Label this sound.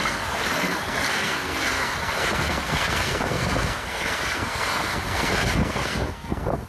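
train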